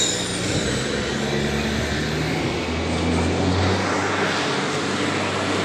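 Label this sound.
vehicle engine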